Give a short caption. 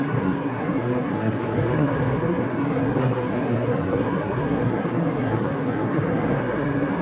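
Calgary C-Train light-rail train standing at the platform with a steady electrical hum.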